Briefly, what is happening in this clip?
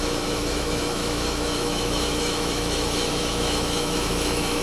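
Trane 17 SEER two-stage heat pump outdoor unit running steadily in heating mode: a constant compressor hum with two held tones under the even rush of the unit running.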